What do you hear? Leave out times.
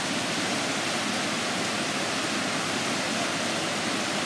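Swollen, fast-flowing stream rushing steadily, a constant roar of churning water.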